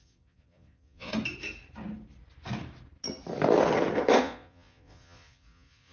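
Light clicks and rustling of things being handled, then a loud crinkling rustle of plastic and paper lasting about a second, from about three seconds in.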